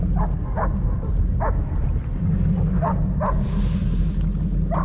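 A dog barking: about six short barks, three in the first two seconds, two near the middle and one near the end, over a steady low rumble.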